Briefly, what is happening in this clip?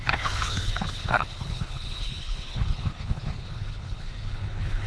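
Wind and road rumble from a bicycle ride on a paved road.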